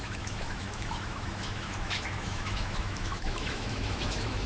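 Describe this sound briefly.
Water trickling steadily in an aquarium tank over a low, constant hum, with a few faint clicks scattered through.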